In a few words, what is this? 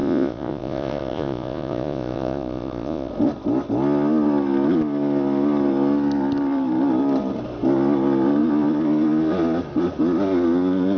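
dirt bike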